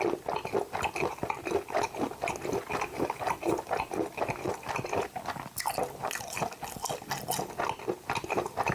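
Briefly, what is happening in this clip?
Close-miked chewing of grilled octopus skewer pieces with sauce.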